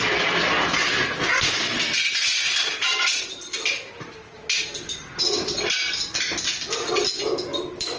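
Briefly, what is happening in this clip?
Steel parts of a shop engine hoist clanking and clinking as it is set up: the boom moved and pinned and the lifting chain rattling, in a dense run of knocks and clinks.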